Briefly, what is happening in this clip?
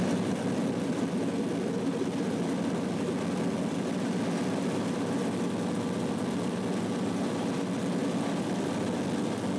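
Piston engines and propellers of a Bushmaster 2000 Trimotor droning steadily in flight, heard from inside the cabin with a hiss of rushing air.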